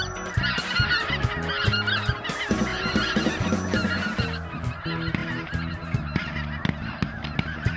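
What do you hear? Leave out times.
A large flock of snow geese calling.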